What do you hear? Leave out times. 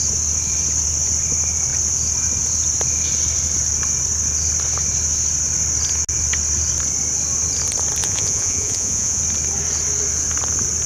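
Crickets chirring in one steady, unbroken high-pitched drone, over a faint low hum. Faint, scattered knocks come from a wooden spoon stirring soup in a clay pot.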